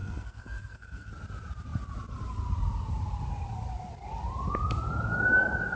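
Emergency-vehicle siren wailing, a single tone rising and falling slowly in long sweeps of about four seconds, over a low rumble.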